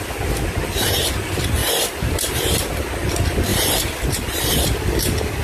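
Handheld vegetable peeler scraping the ridged skin off a patola (angled luffa gourd) in a series of short rasping strokes, about one a second.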